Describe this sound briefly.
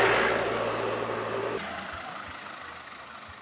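Isuzu Elf box truck passing close by.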